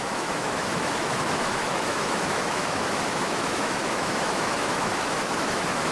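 Small mountain stream rushing over rocks in shallow riffles and little cascades: a steady, unbroken rush of water.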